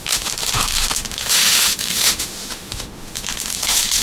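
Foil wrapper of a Bowman's Best baseball card pack crinkling and tearing as it is opened by hand, in a few bursts, loudest from about one and a half to two and a half seconds in.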